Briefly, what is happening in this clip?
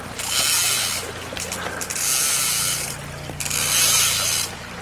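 Fly reel's ratchet drag rasping in five bursts, the last the longest, as line runs on and off the reel while a hooked salmon is played.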